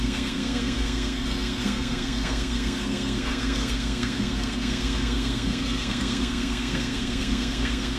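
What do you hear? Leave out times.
Steady low hum and rumble from unseen background machinery.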